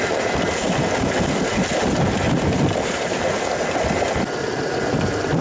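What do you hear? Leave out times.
Homemade electric rail speeder rolling along worn, rusty rails, its wheels clattering and rumbling steadily over the track.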